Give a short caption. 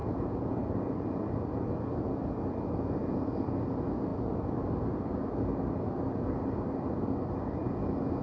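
Steady downtown city ambience: an even low rumble with a constant hum running through it, and no single event standing out.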